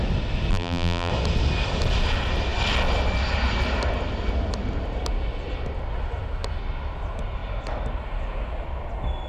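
Germanwings Airbus A320-family jetliner's twin jet engines at takeoff thrust during the takeoff roll: a loud, steady rush that swells to its loudest about three seconds in as the plane passes, then eases slightly.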